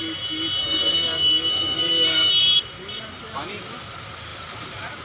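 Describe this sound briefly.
Train brakes squealing.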